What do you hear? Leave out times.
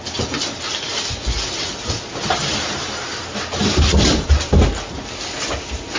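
Unpacking a printer from its cardboard carton: cardboard flaps and plastic wrapping rustling and crinkling, with scattered clicks.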